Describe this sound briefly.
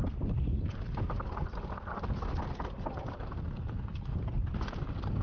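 Enduro mountain bike riding fast down a rough trail: the frame, chain and tyres clatter and rattle over the ground, with many sharp knocks over a steady low rumble.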